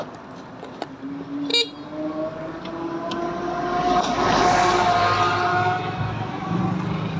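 Road traffic: a motor vehicle passes close by, loudest about five or five seconds in, over a steady whine that rises slightly in pitch. A few short clicks and a brief toot-like sound come about a second in.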